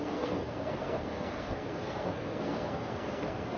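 Thyssen escalator running under a rider: a steady mechanical rumble and hum from the moving steps and drive.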